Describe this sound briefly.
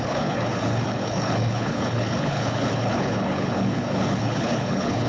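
Lockheed C-130 Hercules turboprop engines and propellers running as the aircraft taxis: a loud, steady propeller drone with a thin, high turbine whine over it.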